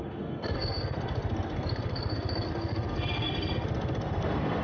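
Rapid, steady mechanical rattle that starts about half a second in, with a thin high whine over it.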